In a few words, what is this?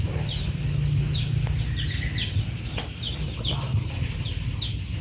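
rooster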